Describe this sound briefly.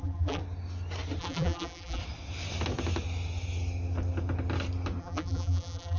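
Water poured from a one-gallon jug into a car's trunk-mounted ice tank, gurgling and splashing as the tank fills.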